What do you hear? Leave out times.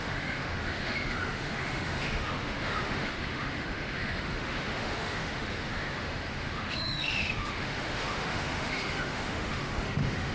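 Steady rush of ocean surf.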